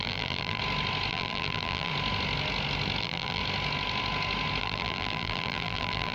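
Belarus 510 tractor's diesel engine running steadily under load as it drives a wheat thresher, with the thresher's continuous hissing rush of grain and straw and a thin steady whine over the engine.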